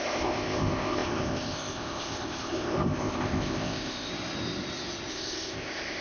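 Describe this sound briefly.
Hunslet narrow-gauge diesel locomotive running.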